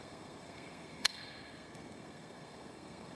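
A single sharp click about a second in, from the grease gun's rubber plunger and barrel being handled as the plunger is worked back into the tube, over a steady low hiss.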